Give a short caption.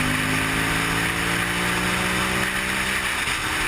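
Motorcycle engine heard from on board, its pitch rising under throttle and falling back several times along the ride, under a steady rush of wind.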